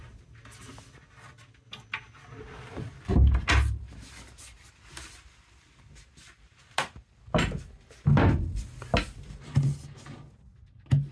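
Wooden cabin-sole hatch panels being handled, lifted and set down: a series of separate knocks and thuds. The loudest come about three seconds in and about eight seconds in.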